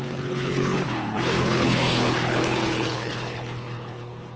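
Trophy truck racing past at close range: the engine note drops sharply in pitch as it passes, a little over a second in, with a burst of hiss, then fades away.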